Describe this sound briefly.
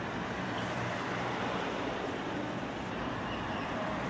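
Busy city street traffic.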